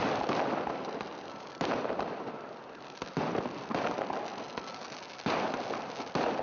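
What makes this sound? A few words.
firecracker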